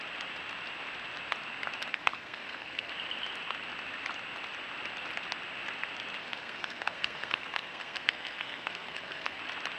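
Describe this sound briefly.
Outdoor night ambience picked up by a trail camera's microphone.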